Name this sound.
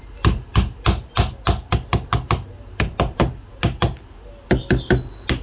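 tapping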